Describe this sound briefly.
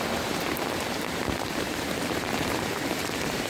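Steady rain falling on a wet asphalt road and roadside grass, a continuous hiss of rain with many small, sharp drop taps.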